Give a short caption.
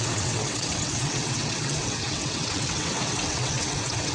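Vegetable pakoras (gram-flour batter fritters) frying in hot oil.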